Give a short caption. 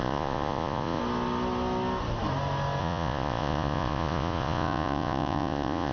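BMW race car's engine heard from inside the stripped cockpit, running hard on track.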